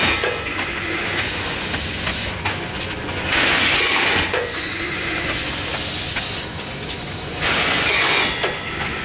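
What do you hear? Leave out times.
Rotary premade-pouch filling and sealing machine running: a steady mechanical clatter.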